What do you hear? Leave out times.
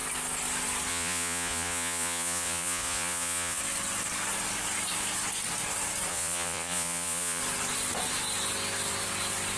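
Aquarium filtration pumps humming steadily under a continuous rush and trickle of circulating water.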